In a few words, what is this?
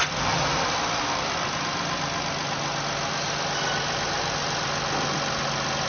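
van engine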